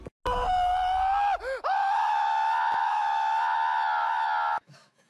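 A person's long, high-pitched held scream. It starts suddenly, breaks once with a quick downward swoop after about a second, then holds steady for about three more seconds and cuts off abruptly.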